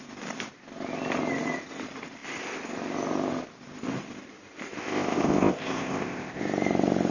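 Old tabby cat purring close up, a faint, steady purr that swells and dips in phrases of about a second to a second and a half, one for each breath in and out.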